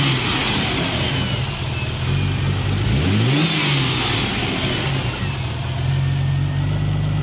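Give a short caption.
Mitsubishi 3000GT VR-4's twin-cam V6, converted to a single Precision 6870 turbo, idling steadily.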